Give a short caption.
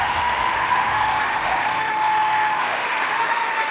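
Audience applause after a show-dance performance, a steady clapping.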